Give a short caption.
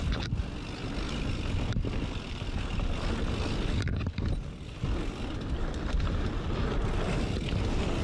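Mountain bike riding down a dirt singletrack: a constant low rumble of wind on the microphone and tyres over the trail, with the bike rattling and several sharp knocks from bumps.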